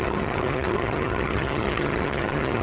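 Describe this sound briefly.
Riding a Techlife X7S scooter.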